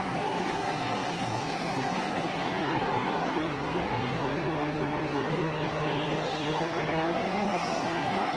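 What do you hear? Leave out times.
Several go-karts running laps on an indoor track: a steady, loud mechanical drone of kart engines whose pitch drifts up and down as karts speed up, slow and pass.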